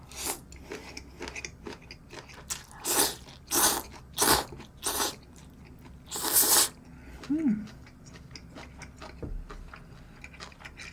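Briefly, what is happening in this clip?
A person eating cold jjamppong noodles.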